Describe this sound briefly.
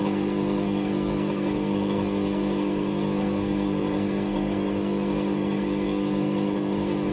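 Steady electrical hum with several evenly spaced low tones, unchanging throughout.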